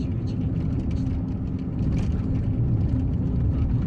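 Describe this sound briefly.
Steady road and engine noise inside a moving car's cabin.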